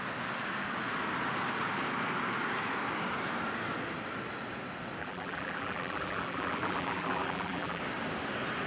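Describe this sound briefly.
Airbus A320's twin IAE V2500 jet engines heard during a landing on a wet runway.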